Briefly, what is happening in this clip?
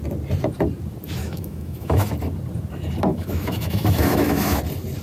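Embroidery needle and thread drawn through taut cotton twill stretched in a wooden hoop: faint, scratchy rubbing swishes.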